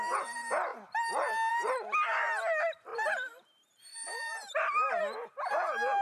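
Several Siberian huskies yipping, whining and barking together in overlapping high calls, with a brief lull about three and a half seconds in.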